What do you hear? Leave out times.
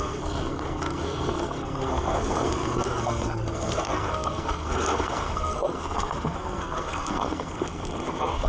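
Steady low outdoor noise with small water sounds at the lake's edge, broken by scattered faint clicks and knocks from handling a spinning rod and reel.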